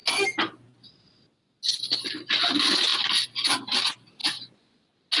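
Handling noise: irregular rustling and light clinks as craft materials, among them sandpaper, are picked up and moved about, in several short spells.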